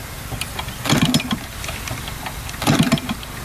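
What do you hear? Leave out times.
A model airplane engine being hand-flipped by its propeller to start it.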